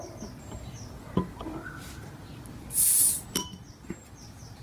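Beer bottle's crown cap prised off with a metal bottle opener: a light knock of the opener on the cap, then about three seconds in a short hiss of escaping gas followed by a sharp metallic click as the cap comes off.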